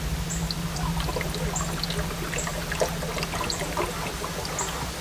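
Bow-mounted electric trolling motor running with a steady low hum, moving the boat, with water trickling and gurgling around the hull.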